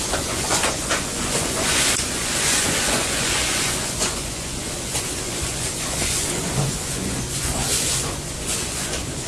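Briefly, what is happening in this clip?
Mouth sounds of someone eating duhat (Java plum) fruits: wet chewing, sucking and lip smacks.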